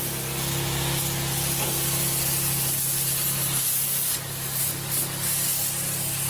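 Electric sprayer pump running with a steady hum while clean water hisses out of its spray wand into the radiator fins, rinsing dirt out of the radiator.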